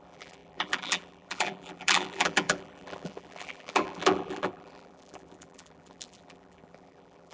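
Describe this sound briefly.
A screwdriver levering and knocking a bent sheet-metal bracket behind a car's front fender and bumper: scattered metallic clicks, scrapes and knocks in several short clusters. The bracket is being bent back toward the fender to correct a misaligned fender-to-bumper joint.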